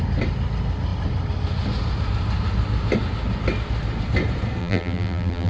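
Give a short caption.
Diesel-hauled passenger train passing, with a Class 47 locomotive at one end.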